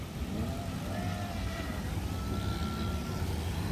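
Engines of several open-top vintage jeeps running as they drive through a shallow river, with water splashing. A steady low rumble carries throughout, with rising and falling tones above it.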